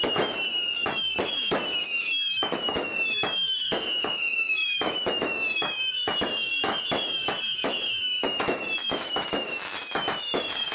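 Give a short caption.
Brothers 'Thunder King' multi-shot firework firing continuously.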